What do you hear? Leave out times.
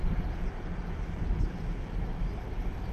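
Wind buffeting the microphone: an uneven low rumble with no distinct events.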